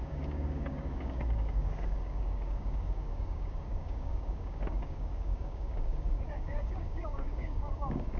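Steady low rumble of a moving car, with a few faint voices and some brief knocks over it.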